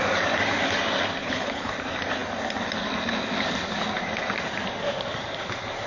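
HO-scale model train running along the track, heard from a camera riding on it: a steady rumble and whir with irregular sharp clicks of the wheels over the track.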